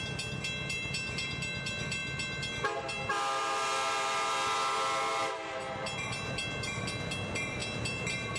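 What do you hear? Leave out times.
Grade-crossing bell ringing steadily while an approaching diesel locomotive sounds its horn several times for the crossing, the last blast the longest and loudest.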